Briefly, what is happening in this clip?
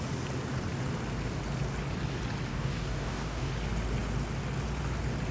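Steady rushing of a flowing stream.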